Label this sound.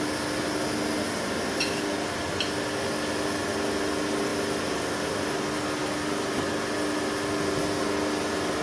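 lathe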